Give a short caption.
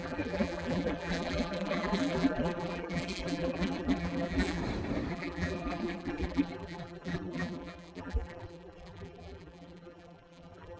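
Tobu 100 series Spacia limited express electric train running past, its wheels clattering over the rails.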